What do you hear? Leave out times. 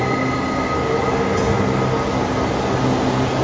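Dark ambient drone from a horror soundtrack.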